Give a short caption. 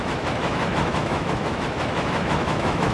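Battery-powered TrackMaster toy engines running on plastic track.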